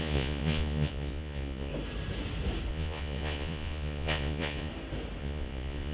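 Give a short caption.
Gujarat Sampark Kranti Express coach running at speed, heard at an open doorway: a steady rumble and rush of wheels on the track.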